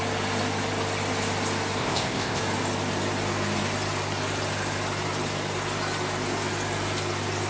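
Aquarium pump running: a steady low hum with a continuous wash of moving water.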